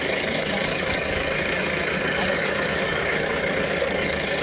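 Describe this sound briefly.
Radio-controlled scale truck running steadily as it crawls slowly over rocks, an even engine-like drone with no pauses.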